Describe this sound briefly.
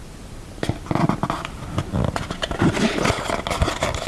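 Packaging being opened and handled by hand: tearing, crinkling and rustling with small clicks and taps, in irregular spells with short pauses between.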